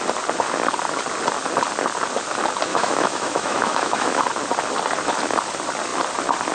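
A ridden horse's hooves striking a leaf-covered forest path: a quick, uneven run of short clacks with a rustle of leaves underneath.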